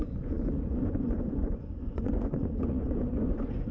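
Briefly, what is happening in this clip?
Steady wind rush buffeting a bicycle-mounted action camera's microphone while riding at race speed of about 26 mph, mixed with road and tyre noise.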